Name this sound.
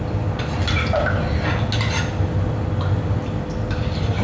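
ladle and bowl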